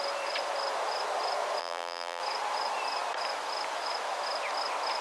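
A cricket chirping steadily, a short high chirp repeated a few times a second over faint outdoor hiss. A single sharp click sounds a little over three seconds in.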